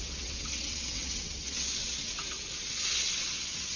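Burger patties sizzling steadily on a black griddle over a wood fire, with a few faint ticks.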